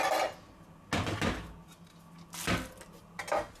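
Metal food cans set down on a stainless-steel sink drainer: four separate clanks a second or so apart.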